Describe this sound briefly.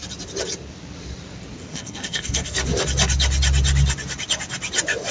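Needle file rasping through the tang hole of a thin micarta spacer held in a vise, enlarging the hole to fit a knife tang.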